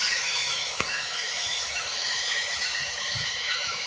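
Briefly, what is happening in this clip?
Electric model train running along its track.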